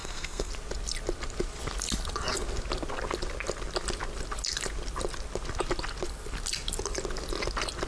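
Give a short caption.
Close-up chewing and biting of fish-shaped jelly candies, with many short clicks throughout.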